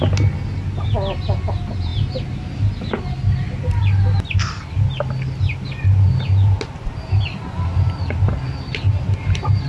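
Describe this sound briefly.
Chickens clucking and small birds chirping, with many short high calls throughout. Under them runs a low rumble that comes and goes, with a few sharp clicks.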